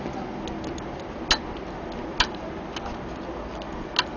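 Sharp mechanical clicks from a Frister & Rossmann sewing machine's handwheel and knurled stop-motion knob being turned by hand. There is a loud click about a second apart, with fainter ticks between, and two loud clicks close together near the end.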